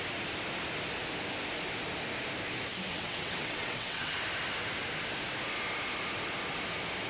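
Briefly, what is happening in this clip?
Loud, steady, harsh noise of a steel tube mill running.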